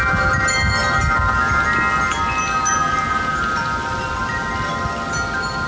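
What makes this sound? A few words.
wind chime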